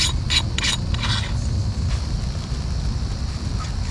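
Camera tripod being adjusted by hand: a quick run of about six ratcheting clicks in the first second and a half, then fainter handling noise, over a steady low rumble.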